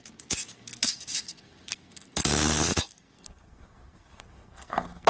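Metal hand tools clicking and clinking on engine fasteners, then a cordless power tool runs once for about half a second just before the middle. Near the end a loosened metal part drops and clatters, with a few loud ringing clanks.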